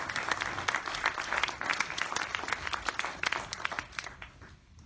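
Audience and people on stage applauding, the clapping thinning out and dying away about four seconds in.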